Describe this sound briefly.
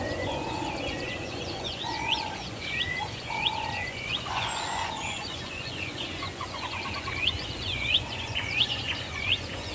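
Birds chirping, with short high calls throughout.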